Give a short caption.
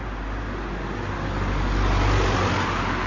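Road traffic: two vehicles passing one after the other.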